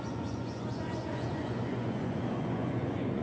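A granite curling stone running down pebbled ice with a steady low rumble, while two sweepers brush the ice just ahead of it in quick strokes. Two sharp clicks come near the end.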